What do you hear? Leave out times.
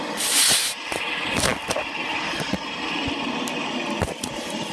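Diesel locomotive engine running as it hauls a passenger train past, played back through a TV's speaker.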